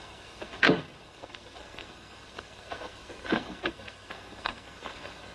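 Car door of a wood-bodied station wagon being worked: a sharp clunk about half a second in, then a softer one about three and a half seconds in, with small clicks of the latch between.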